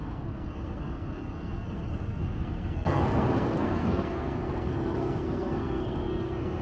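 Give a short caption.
Low, steady rumble of motor vehicles.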